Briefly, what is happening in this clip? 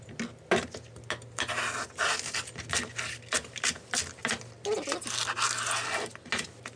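Kitchen knife chopping vegetables on a cutting board.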